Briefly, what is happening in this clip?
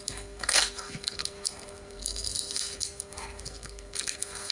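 Repeated short scrapes, clicks and peeling sounds of small hand tools working on the parts of a Huawei P8 Lite 2017 smartphone during a screen replacement.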